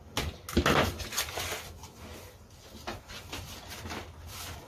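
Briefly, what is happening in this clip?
Paper banknotes rustling and crinkling as a handful of bills is pulled out of a cash-binder pocket and shuffled.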